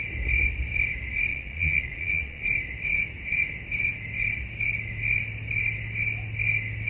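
Insect chirping in a steady, even rhythm, a little over two pulses a second on one high note, over a low steady hum.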